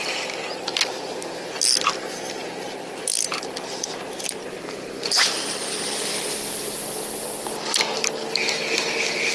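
Spinning rod and reel being handled: scattered sharp clicks and short rasps, a louder click about five seconds in followed by a couple of seconds of hiss, and a faint steady whir near the end.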